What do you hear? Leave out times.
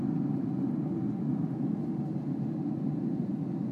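Jet airliner cabin noise in cruise flight: the steady, even rumble of the engines and rushing air, with a faint steady hum above it.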